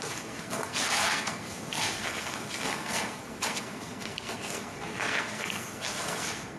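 A dancer's sneakers stepping, pivoting and scuffing on asphalt in an irregular rhythm, with some longer brushing scrapes.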